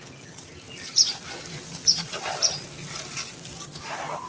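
Dry, gritty sand-cement with small white stones crunching and crumbling as hands scoop, squeeze and press into the pile. The grainy rustle carries a few sharp crackles.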